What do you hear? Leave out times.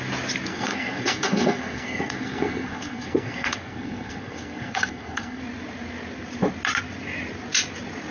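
A metal spoon clinking against a metal bowl and tray while custard cream is spooned into dough rounds: about fifteen sharp clicks at irregular intervals.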